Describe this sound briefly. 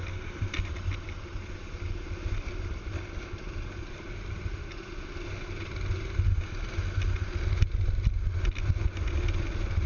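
Onboard sound of a Honda-engined box-stock racing kart running at racing speed.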